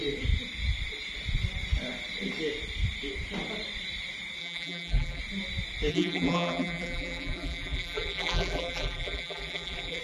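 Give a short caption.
Steady high-pitched chirring of night insects, unbroken throughout.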